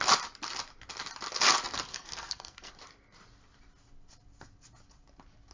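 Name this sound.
card pack wrapper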